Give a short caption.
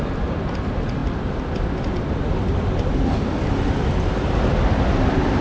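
Street traffic: a motor vehicle passing close by.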